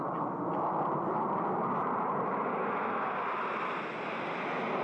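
Jet noise from a formation of Aermacchi MB-339PAN trainers with Rolls-Royce Viper turbojets flying over: a steady, loud rushing noise that takes on a brighter hiss from about halfway through.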